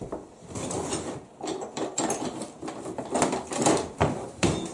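Rummaging through a kitchen utensil drawer: utensils clattering and knocking against each other and the drawer, with two sharp knocks near the end.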